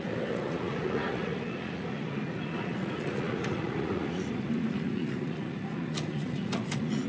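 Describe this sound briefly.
A steady low motor rumble.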